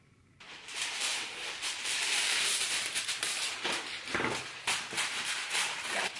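A spice grinder crackling as seasoning is ground over the casserole, then aluminium foil crinkling as it is pressed over a glass baking dish. The crackling starts about half a second in and goes on as a dense run of quick clicks and crinkles.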